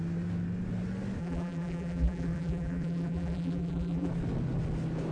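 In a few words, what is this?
snowmobile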